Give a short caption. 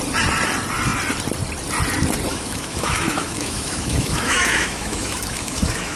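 Harsh bird calls, about a dozen short ones at uneven intervals, over the steady sound of a shallow stream flowing over stones.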